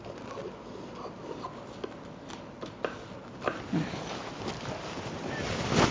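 Fabric being handled on a work surface: soft rustling with scattered light clicks and taps, and a louder rustle about six seconds in.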